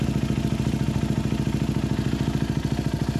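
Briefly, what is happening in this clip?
Yamaha WR250X's single-cylinder four-stroke engine idling steadily through an FMF Q4 slip-on muffler, fairly loud.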